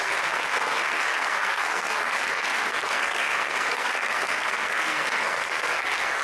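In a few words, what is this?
audience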